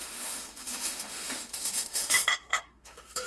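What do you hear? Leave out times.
Kitchen clatter of pots, pans and utensils.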